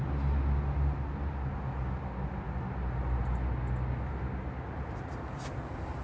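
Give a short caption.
A steady low mechanical hum with a rumble, like a running motor or nearby traffic.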